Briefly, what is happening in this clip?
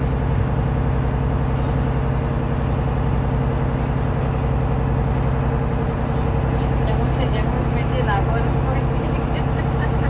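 A tour boat's engine running steadily with a low hum.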